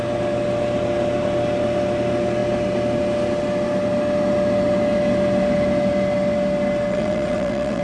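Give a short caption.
A 4-inch inline duct fan is switched on and spins up.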